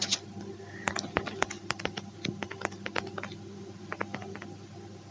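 Typing on a smartphone's touchscreen keyboard: a quiet, irregular run of quick taps, busiest from about one to three seconds in, over a faint steady hum.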